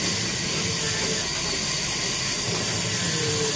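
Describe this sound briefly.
Old black diesel engine running steadily with the machinery it drives, a continuous mechanical rumble under a strong hiss.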